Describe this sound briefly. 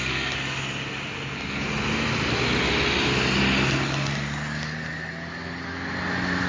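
Road traffic passing close by.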